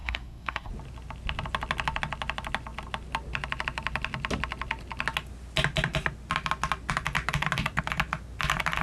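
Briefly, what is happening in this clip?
Typing on a Keychron Q1 Max mechanical keyboard with red linear switches. Rapid runs of key clicks come in bursts with short pauses.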